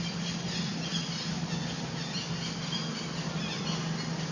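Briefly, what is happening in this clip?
Outdoor forest ambience.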